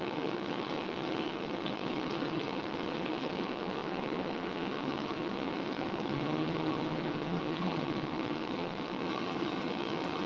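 Mung dal vadas deep-frying in a kadhai of hot oil: a steady sizzling, bubbling hiss.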